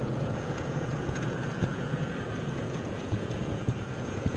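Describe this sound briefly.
Model train running on its track, heard from a camera car riding on the train.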